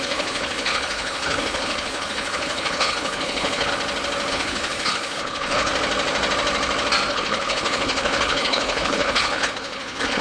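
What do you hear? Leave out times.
Compressed-air spray gun hissing steadily as paint is sprayed through a stencil onto a truck body, over the steady running of an air compressor.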